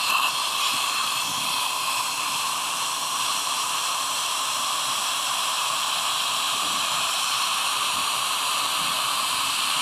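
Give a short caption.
Dental saliva ejector suction tube hissing steadily in the patient's mouth.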